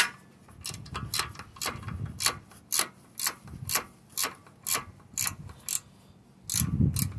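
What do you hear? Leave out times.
Ratcheting box-end wrench clicking stroke after stroke as a bolt is run in and tightened.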